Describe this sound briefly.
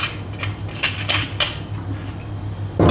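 Kitchen handling sounds.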